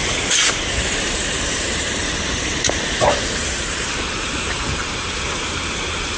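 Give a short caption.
Garden hose spray nozzle hissing steadily as it sends out a jet of water. About six brief sharp sounds break over the hiss.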